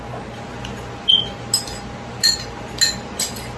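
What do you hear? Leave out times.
Spoon clinking against a ceramic soup bowl: scattered light clinks.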